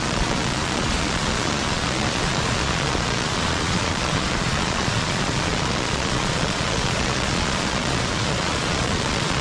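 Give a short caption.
Steady, loud rush of a mountain valley stream in heavy rain.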